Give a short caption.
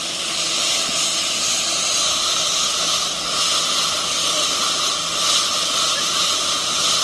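Speedboat running at speed: a steady engine hum under the rush of water from the wake and wind.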